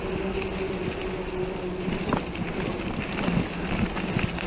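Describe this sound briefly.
Wind buffeting the camera microphone over the steady rolling hum of mountain-bike tyres on a flat, hard gravel trail, while the bike is ridden along without a break.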